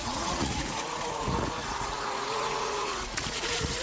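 Motor of a radio-controlled model racing boat running on the water, a steady high-pitched whine that dips slightly in pitch in the middle, over wind and water noise.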